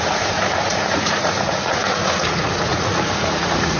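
Onion-tomato masala with freshly added ground coconut paste sizzling and bubbling softly in a pan, with scattered faint crackles and pops.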